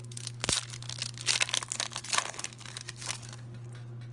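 Foil Pokémon booster pack wrapper being torn open and crinkled by hand, a dense run of crackles and rustles that thins out after about three and a half seconds. A steady low hum sits underneath.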